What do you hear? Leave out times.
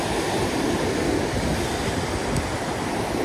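Ocean surf washing and breaking on the rocks below a sea cliff, a steady rushing wash, with wind buffeting the microphone.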